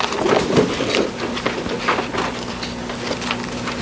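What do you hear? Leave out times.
Scattered rustling and light taps of Bible pages being turned as the congregation looks up a passage, over a steady low hum.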